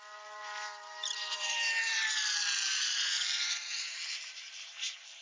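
Engine of a passing vehicle: a steady hum whose pitch falls slowly as it goes by, swelling loudest from about one and a half to three and a half seconds in, then fading.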